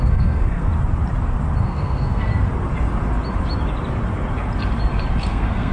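Low steady rumble with faint, short, high bird chirps every so often.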